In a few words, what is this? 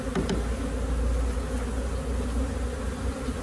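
honeybees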